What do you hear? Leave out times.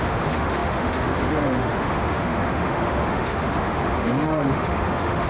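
A steady rushing background noise.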